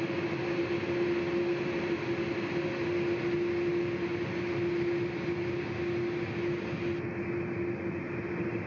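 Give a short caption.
Steady cabin noise inside a Boeing 787-8 Dreamliner as it taxis: a constant hum with a steady droning tone running through it.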